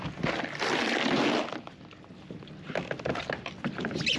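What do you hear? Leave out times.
Fishing gear handled aboard a kayak: a landing net and rod being moved.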